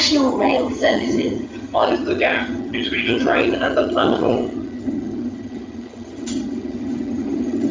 Soundscapes > Urban
Recording inside the train at Blackfriars on District Line. Sounds of standard announcement including the iconic "Mind the gap" at the stop and in between station, sounds of doors opening and closing and ambiant sounds. Recorded on a Samsung A02 phone on May 9, 2025 ; at 10:16 a.m.
ambient, London-underground